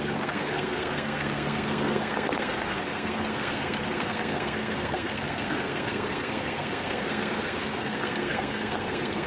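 Shallow creek water running and trickling steadily over its rocky bed.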